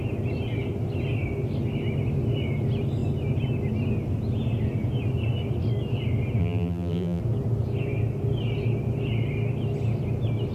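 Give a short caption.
Birds chirping continuously over a steady low hum.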